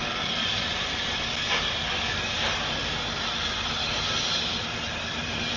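Steady hiss of a steam locomotive standing with its train, with a low hum underneath.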